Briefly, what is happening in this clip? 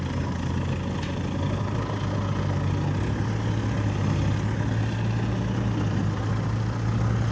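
Diesel engine of an ACE hydra pick-and-carry crane running steadily as it moves a dump trailer hanging on its hook.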